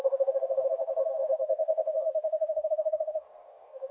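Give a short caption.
An owl giving rapid, pulsing trills on one pitch.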